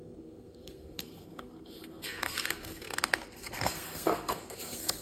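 A picture-book page being turned by hand: paper rustling and crinkling in several quick bursts over about three seconds, after a couple of faint clicks.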